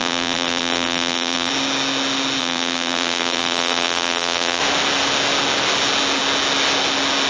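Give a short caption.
Model plane's motor and propeller heard from the onboard camera.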